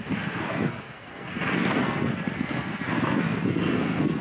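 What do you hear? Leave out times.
Wind gusting on the microphone over choppy water, with small waves lapping. The noise swells and eases in uneven gusts, without a clear engine tone.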